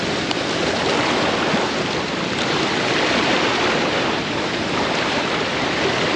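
Floodwater churning through the outflow of a dam spillway: a steady, dense rush of turbulent whitewater.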